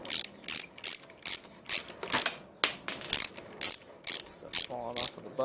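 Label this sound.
ratchet wrench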